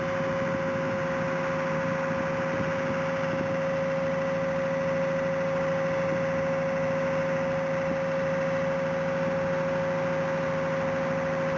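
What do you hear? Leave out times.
Fire engine turntable ladder's truck engine and hydraulic drive running steadily as the ladder moves, a constant high whine over an even engine hum.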